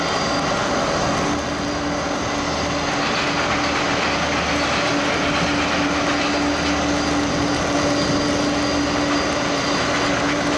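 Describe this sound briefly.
Boeing 747-400 jet engines running at idle during pushback: a loud, steady whine over a rushing hiss, unchanged throughout.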